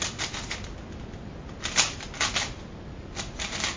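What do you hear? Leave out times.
Rapid clicking and clacking of a Cubicle Wuque M 4x4 speedcube being turned fast, in dense bursts.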